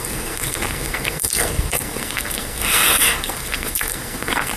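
Close-up eating sounds of a person chewing syrniki (soft cottage-cheese pancakes): wet mouth smacks and clicks, the sharpest about one and a half seconds in and another near the end, with a short breathy hiss about three seconds in.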